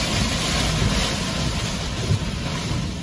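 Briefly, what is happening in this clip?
Derecho wind and driving rain battering a car, heard from inside the cabin.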